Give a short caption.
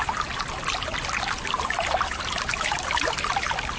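Steady trickling, crackling sound like running water, full of small clicks.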